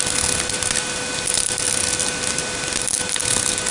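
Small screwdriver turning screws into a plastic console case: faint scratchy ticks and clicks in short clusters, the loudest about three seconds in.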